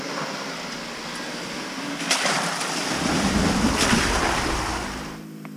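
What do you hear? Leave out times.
An off-road 4x4's engine labours up a dirt trail, its pitch rising and falling with the throttle and growing louder as it comes closer.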